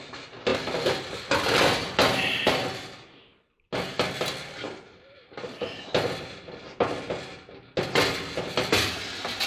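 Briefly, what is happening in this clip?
Irregular metal clattering, knocking and scraping inside a clothes dryer cabinet as a nut driver is worked against the sheet metal while trying to line up a screw.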